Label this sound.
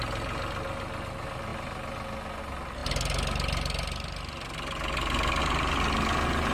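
tractor engine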